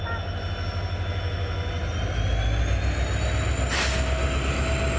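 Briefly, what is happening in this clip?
Heavy low rumble of a train passing on the next line, hauled by a WDP4D diesel locomotive.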